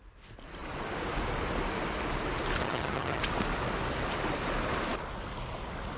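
Rushing river water, coming in loud and steady about half a second in.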